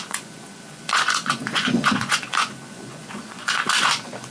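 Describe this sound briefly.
LanLan 2x2 speed cube being turned rapidly by hand.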